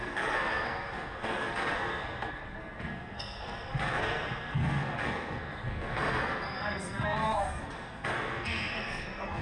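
A squash rally: the ball is struck by rackets and smacks off the court walls in sharp, echoing hits about once a second. A brief voice cuts in near the end.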